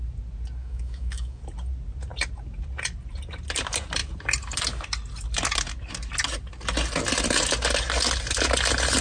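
Someone eating gummy fruit snacks from a plastic pouch: chewing mouth sounds and crinkling of the wrapper. It starts as scattered faint clicks, grows into bursts of crackling about halfway through, and is densest from about two-thirds of the way in until shortly before the end.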